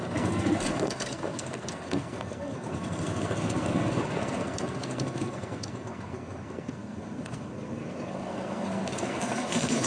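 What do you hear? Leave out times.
Golf cart driving over grass: a rising and falling rumble and rattle.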